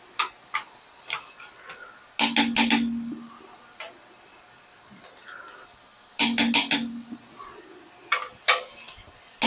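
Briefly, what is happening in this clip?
Click-type torque wrench clicking as each head bolt of a Ford 302 V8 reaches its final torque, in a double-click check.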